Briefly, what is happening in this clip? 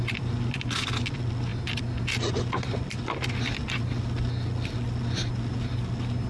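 Plastic pony beads and letter beads clicking against each other and the plastic bin as they are strung onto cord for a bracelet.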